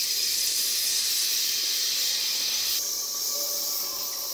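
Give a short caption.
Anchovy broth boiling hard in an earthenware pot, a steady bubbling hiss.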